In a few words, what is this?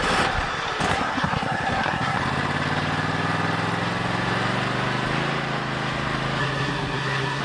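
lawn mower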